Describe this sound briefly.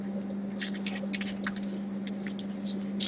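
Trading cards being handled: faint, scattered rustles and clicks.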